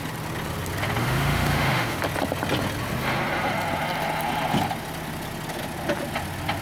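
Mitsubishi Pajero's V6 engine running at low revs as the SUV crawls over a rock. The engine note swells briefly about one and a half seconds in, and a cluster of sharp knocks and clicks comes around two and a half seconds in, with a few more later.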